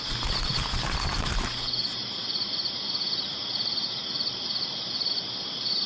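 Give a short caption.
Crickets chirring steadily, a fast high-pitched pulsing.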